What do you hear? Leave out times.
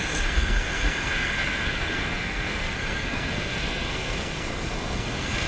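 A Penn Mag multiplier fishing reel being wound in steadily, its gears giving a continuous whirr, over the wash of small waves on shingle and a low rumble on the microphone.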